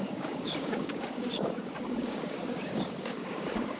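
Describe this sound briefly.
Steel plastering trowel scraping and clinking in a metal mortar pan and slapping sand-cement mortar onto a brick wall.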